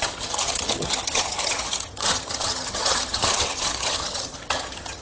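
Thin clear plastic bag crinkling and crackling as hands open it and pull plastic model-kit runners and a sticker sheet out of it, dying down near the end.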